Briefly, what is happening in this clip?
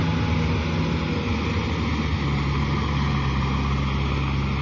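Kubota M6040 SU tractor's diesel engine running steadily under load as it tills a flooded rice paddy, its tyres and implement churning through the mud. The sound fades as the tractor moves away.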